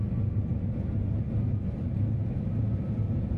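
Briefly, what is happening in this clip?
Boeing 737NG flight deck noise during the takeoff roll: a loud, steady rumble of the engines at takeoff thrust mixed with the wheels running on the runway.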